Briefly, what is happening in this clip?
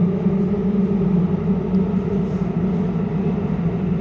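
Copenhagen Metro train running through a tunnel, heard from inside the carriage.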